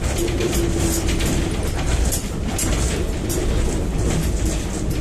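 Cabin noise of a Kyiv-12.03 trolleybus under way: a low rumble from the road with repeated rattles from the body, and a steady humming tone that runs for a little over a second near the start.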